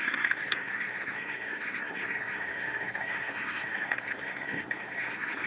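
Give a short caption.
A steady high-pitched insect drone over light water splashing from a kayak paddle.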